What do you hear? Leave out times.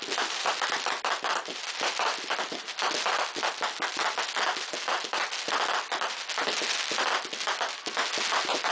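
Fireworks display.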